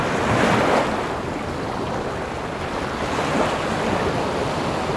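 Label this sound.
waves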